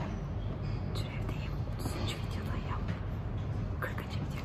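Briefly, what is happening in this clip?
A young woman whispering close to the microphone in short bursts of soft, hissy syllables, over a steady low hum.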